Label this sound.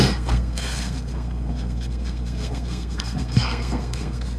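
marker on paper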